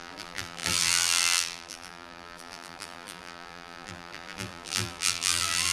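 Handheld power drill spinning loosened torque-to-yield cylinder-head bolts out, in two runs: one about half a second in, and another from about four and a half seconds in. Each run starts with a rising whine as the motor speeds up. Light clicks of the socket and bolts come between the runs.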